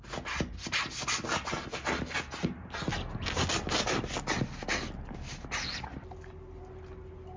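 A German shorthaired pointer mouthing and pushing a rubber ball toy on paving stones: a quick run of rubbing and scraping noises, loudest a little past the middle, dying away about two-thirds through. A faint steady hum is left near the end.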